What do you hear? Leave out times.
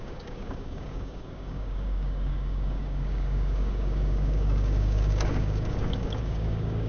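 HGV's diesel engine running as the lorry drives along, with road rumble.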